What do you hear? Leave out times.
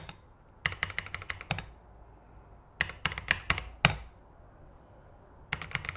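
Keys of a small mechanical numeric keypad being pressed.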